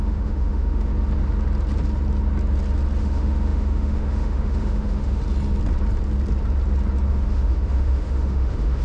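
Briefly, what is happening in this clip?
Steady engine and tyre noise of a vehicle driving on a snow-covered road, heard from inside the cabin, with a deep low rumble.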